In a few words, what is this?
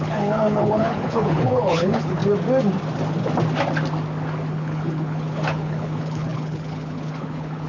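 boat engine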